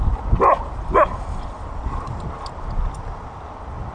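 A husky giving two short barks about half a second apart, about a second in, while playing with another husky.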